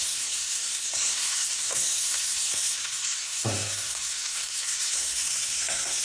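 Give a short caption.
Steak searing in hot oil in a frying pan: a steady sizzle, with a few knocks of metal tongs and a spoon against the pan as the steak is basted with butter, thyme and lemon.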